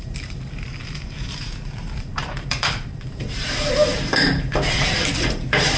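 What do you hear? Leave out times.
Protective release paper being peeled back from a diamond painting canvas's adhesive and handled.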